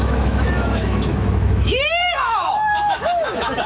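A motor vehicle rumbling deep and loud for about two seconds, then dropping away. It is followed by a voice sliding up and down in pitch in several long arching wails.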